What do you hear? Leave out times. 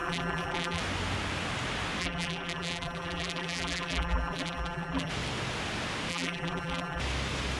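Heavy rain falling steadily, a dense even hiss.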